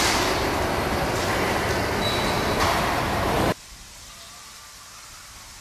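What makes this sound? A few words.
steam locomotive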